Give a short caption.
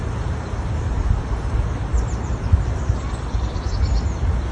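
Low rumble of wind on the microphone, with faint high chirps of small birds in the background: a few clusters of short, quick, falling notes.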